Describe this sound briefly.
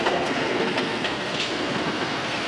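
R160A-1 subway train pulling out and picking up speed.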